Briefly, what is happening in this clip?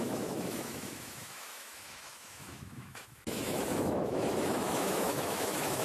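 Rushing noise of wind on the microphone and skis sliding fast over snow.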